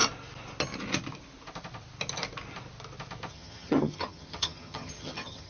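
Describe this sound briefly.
Steel spanners clicking and clinking on a nut and washer as the nut is turned down on a bolt through a wooden gear. The ticks come irregularly.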